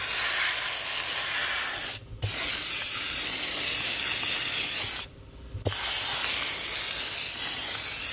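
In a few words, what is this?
dry ice blaster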